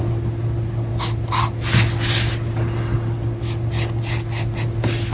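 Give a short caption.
Wooden graphite pencil scratching on drawing paper: faint, irregular strokes, mostly short and in quick clusters.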